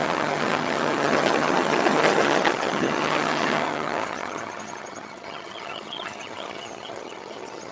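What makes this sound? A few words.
water splashing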